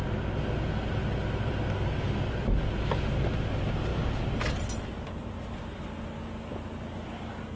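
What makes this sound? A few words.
car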